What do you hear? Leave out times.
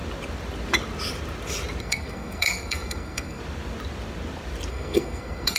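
Metal spoon clinking and scraping against a bowl: a scatter of light clicks.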